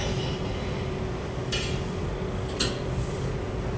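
Steady low room hum with a faint electrical tone from the classroom projector setup. A short hiss comes about two seconds in, and a single sharp click follows just before three seconds.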